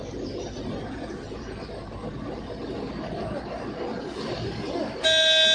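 Steady road noise of a moving vehicle, then one short vehicle horn honk a little after five seconds in, lasting about half a second and much louder than the rest.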